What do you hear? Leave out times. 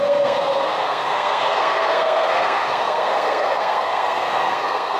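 SNCF BB 26000 electric locomotive hauling a train of Corail coaches past at close range.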